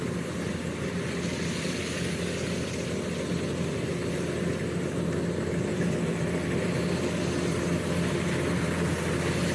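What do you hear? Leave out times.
Kubota DC93 rice combine harvester at work cutting ripe rice: a steady engine hum under the clatter of its cutting and threshing machinery, growing steadily louder as the machine comes closer.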